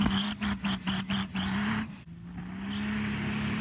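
A 1,000-horsepower second-gen Dodge Ram's Cummins diesel revving hard as the truck spins, the engine note slowly climbing. For about the first two seconds the sound is choppy, cutting in and out several times, then it holds steady at high revs.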